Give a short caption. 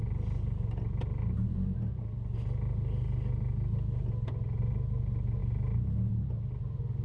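Subaru Forester's turbocharged flat-four engine running at idle or near it, a steady low rumble heard from inside the cabin.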